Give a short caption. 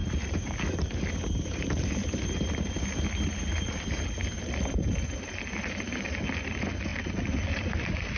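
Mountain bike rolling over a dirt trail: steady wind and tyre rumble with frequent rattling clicks and knocks, and one sharp knock late on.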